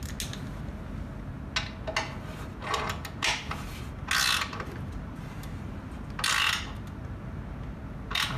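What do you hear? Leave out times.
A wrench tightening the bolts that hold the electric motor to a boiler burner's housing: runs of quick metallic ratchet-like clicks with pauses between.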